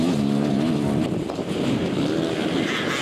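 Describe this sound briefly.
Several enduro dirt bike engines revving up and down as the bikes ride past on a dirt track, the pitch rising and falling with each throttle change.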